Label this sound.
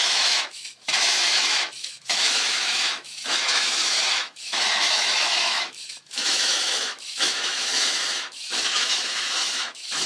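water sprayer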